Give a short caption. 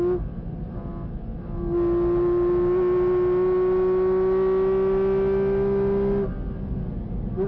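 Porsche 718 Cayman GT4 RS's naturally aspirated 4.0-litre flat-six heard from inside the cabin, revving hard at full throttle in about five long pulls that rise slowly in pitch. The pulls are broken by quick gear changes of its PDK gearbox and by lifts off the throttle, where it falls quieter.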